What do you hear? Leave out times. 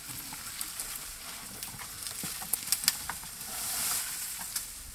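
African bull elephant feeding on a broken-off acacia branch: leaves rustling and twigs crackling in irregular bursts, with scattered sharp snaps.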